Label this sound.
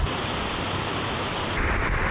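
stream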